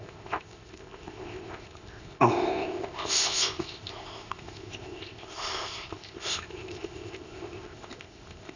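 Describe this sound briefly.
Close-up chewing and biting of a person eating rice with urap sayur and semur jengkol by hand, mostly faint.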